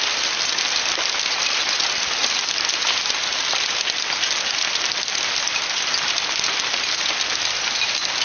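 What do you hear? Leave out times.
Hail coming down steadily: a dense, even hiss of small ice pellets hitting the ground and patio, with many little ticks throughout.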